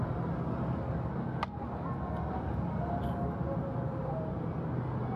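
Steady low mechanical hum of a running motor, with one sharp click about one and a half seconds in.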